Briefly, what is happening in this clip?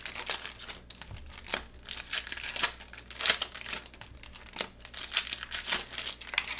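Foil wrappers of Prizm basketball card packs crinkling and tearing open in gloved hands.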